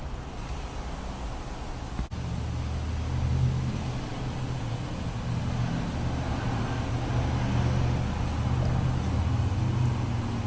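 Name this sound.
car engine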